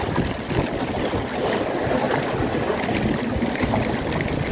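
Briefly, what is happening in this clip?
Steady wind rushing over the microphone, mixed with choppy seawater lapping and splashing.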